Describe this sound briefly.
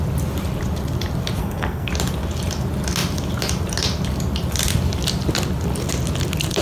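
Tabby kittens licking Churu paste from a squeezed treat tube: a run of quick, wet clicks and smacks from tongues and mouths.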